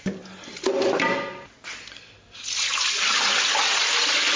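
A few knocks and a short metallic clank as pork bones are set into an aluminium pressure-cooker pot. About halfway through, water starts pouring from a bowl into the pot and keeps gushing steadily, filling it over the bones.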